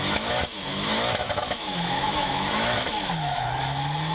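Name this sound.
car engine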